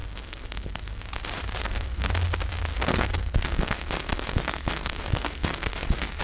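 Surface noise of a 78 rpm record played with the stylus past the end of the recording: steady hiss and crackle, with sharp clicks that become frequent and regular in the second half, one louder click near the middle. A faint low hum comes and goes.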